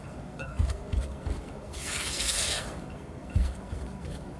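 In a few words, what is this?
spatula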